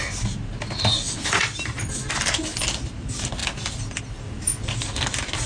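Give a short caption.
Paper and plastic packaging being handled.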